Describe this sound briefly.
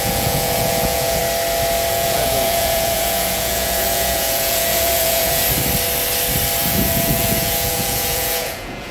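Car-wash spray lance spraying snow foam onto a car.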